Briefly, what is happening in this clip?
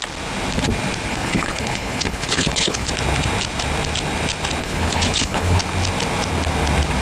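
Paper book pages being turned and flipped by hand: a steady run of rustles and crisp flicks.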